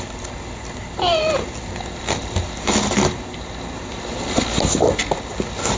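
A young tabby kitten gives one short, falling mew about a second in. After it come faint scuffles and sharp little taps as kittens start play-wrestling, the loudest tap about three-quarters of the way through.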